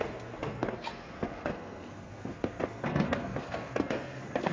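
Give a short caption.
Fireworks and firecrackers going off all around in a dense, irregular barrage of bangs and pops, some loud and sharp, others fainter.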